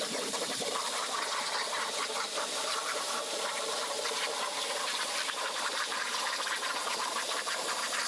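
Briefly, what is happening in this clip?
Plasma torch on a Torchmate 4800 CNC plasma table cutting a straight line through 11 gauge mild steel at about 150 inches per minute: a loud, steady rushing hiss.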